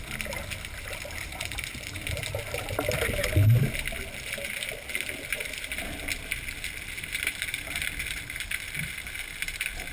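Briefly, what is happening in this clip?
Underwater sound picked up by a GoPro HD in its waterproof housing during a spearfishing dive: a steady muffled water hiss with scattered clicks.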